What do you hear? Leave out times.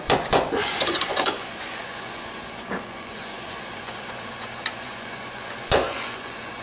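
Steady hiss.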